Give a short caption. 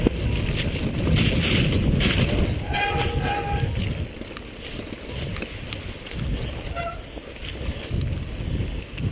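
Mountain bike rattling and rumbling down a wet, rocky gravel trail, with wind buffeting the helmet or bar-mounted action camera.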